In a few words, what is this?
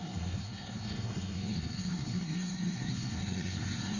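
motorcycle engine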